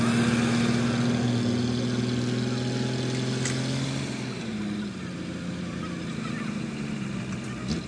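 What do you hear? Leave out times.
Heavy diesel engines of dump trucks and a bulldozer at work, their pitch rising and falling as they rev.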